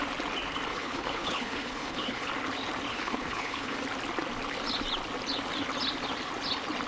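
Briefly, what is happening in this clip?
Ducklings peeping.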